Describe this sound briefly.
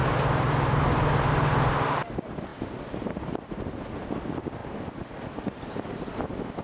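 Wind buffeting the microphone on the deck of a moving tour boat, over the boat's engine and water rushing past the hull.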